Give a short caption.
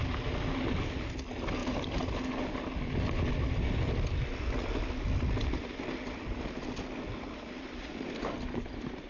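Mountain bike riding down a dirt trail: tyres rolling over dirt and rock, the bike clattering over bumps, and wind rushing on the camera microphone in heavy low gusts.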